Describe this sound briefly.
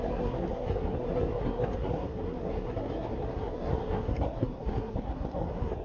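Heavy wind buffeting on a motorcycle-mounted camera at track speed. Underneath.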